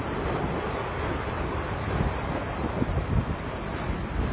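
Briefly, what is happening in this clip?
Strong storm wind blowing across a phone's microphone.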